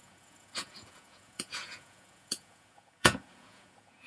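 A few sharp, separate clicks of a computer mouse and keyboard, roughly a second apart, over quiet room tone. The loudest click comes about three seconds in.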